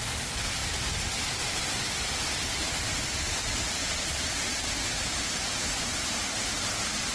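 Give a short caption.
Steady rushing noise with no distinct tones.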